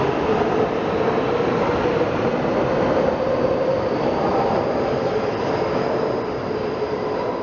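Taipei Metro train pulling out of an underground station into the tunnel: a steady rushing rumble of wheels on rails with a faint high whine rising slightly as it picks up speed. It fades over the last couple of seconds as the last car enters the tunnel.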